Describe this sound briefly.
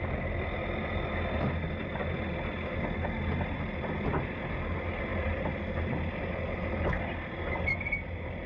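Diesel garden tractor engine idling steadily, with a low even rumble and no revving.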